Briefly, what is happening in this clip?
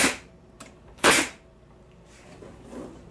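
Bostitch pneumatic stapler firing staples into wooden beehive frame joints: a dozen or so sharp shots at irregular intervals, with softer knocks of the frame being handled between them. The air supply to the stapler is giving trouble.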